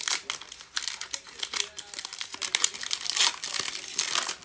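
Foil wrapper of an Optic football card pack crinkling and tearing as it is ripped open and the cards are pulled out of it, in a run of crackly bursts that is loudest a little past the middle.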